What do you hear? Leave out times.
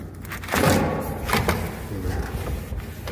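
An aluminum screen window being handled, knocking and rattling in its frame.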